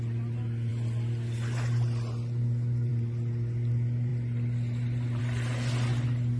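Watercraft engine running at a steady pitch at speed, with the rush of water spray swelling twice, about one and a half seconds in and again about five and a half seconds in.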